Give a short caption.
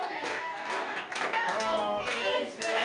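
A group of people singing together while clapping their hands along.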